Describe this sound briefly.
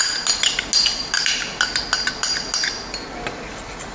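A metal spoon clinking and scraping against a small glass measuring cup as thick sweetened condensed milk is scraped out.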